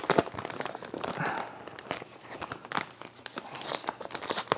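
Brown paper mailer being torn open and crinkled by hand: a run of irregular sharp crackles and rips of paper.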